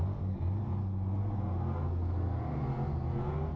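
The single-turbo RB26 straight-six of a 1993 Nissan Skyline R32 GT-R running at low revs, heard from inside the cabin, its note rising and falling slightly.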